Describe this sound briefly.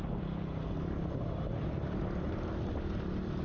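ATV engine running steadily under way, a continuous drone whose pitch drifts slightly up and down.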